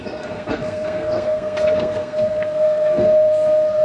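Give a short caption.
Heritage electric tram running along the track: a steady motor whine.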